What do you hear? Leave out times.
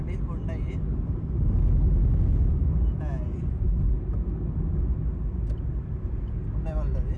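Car cabin noise while driving: a steady low rumble of engine and tyres on the road.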